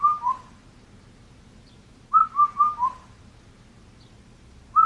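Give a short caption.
Phone alarm tone of whistled, bird-like chirps.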